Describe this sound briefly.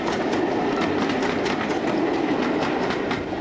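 Steam-hauled passenger coaches passing close, their wheels clicking in a steady rhythm over the rail joints.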